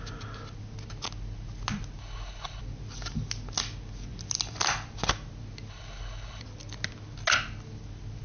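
Clear plastic packaging and protective film being handled and peeled off a new iPod touch: scattered sharp plastic clicks and crackles, the loudest just under four and a half seconds in and another near the end.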